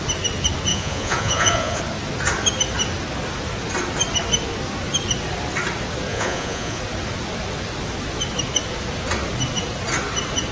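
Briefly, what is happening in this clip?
Canaries in a cage giving faint, short high chirps, often two or three in quick succession, with a few soft clicks between them.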